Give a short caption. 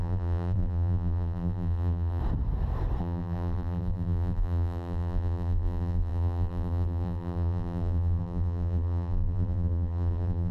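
Steady wind rumble on the microphone of a camera mounted on a moving road bike, mixed with the noise of motor traffic on the road.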